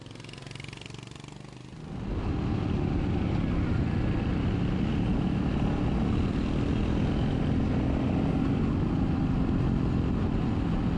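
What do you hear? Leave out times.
Royal Enfield Hunter 350's single-cylinder engine, heard from on board while riding at a fairly steady speed, the engine note drifting only slightly.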